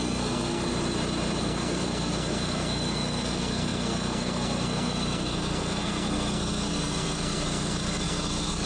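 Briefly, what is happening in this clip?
Wood-Mizer LT35 portable bandsaw mill running steadily under load as its band blade saws lengthwise through a pine log, the engine note holding even throughout.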